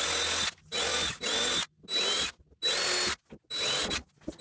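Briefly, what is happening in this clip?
Cordless drill boring the first, smaller pilot holes through the plastic rim of a Pelican Trek 60 sled.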